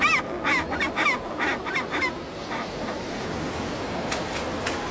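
Penguins squawking and honking: a quick run of short calls over the first two seconds or so, then a steady noisy wash with a couple of sharp clicks near the end.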